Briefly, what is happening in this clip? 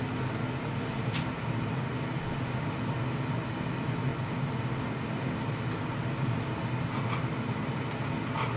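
Ninja air fryer running with a steady low hum while it preheats. A few sharp knocks and clinks on the worktop.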